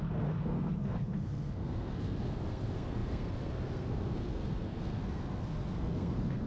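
Airflow rushing over the camera's microphone on a paraglider in flight: a steady, loud wind noise.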